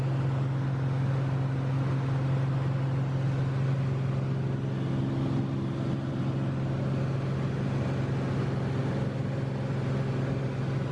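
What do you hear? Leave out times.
Light aircraft's piston engine and propeller at takeoff power, heard from inside the cockpit: a loud, steady drone through the takeoff and climb.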